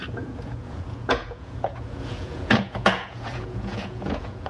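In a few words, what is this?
canisters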